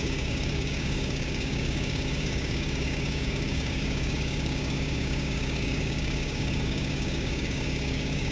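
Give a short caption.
North American T-28 Trojan's radial engine and propeller droning steadily in flight, heard inside the cockpit, with a steady hiss of air over it.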